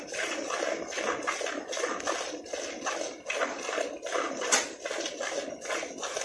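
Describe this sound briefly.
Cow being milked by hand.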